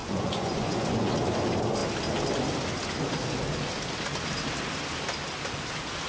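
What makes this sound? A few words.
thunderstorm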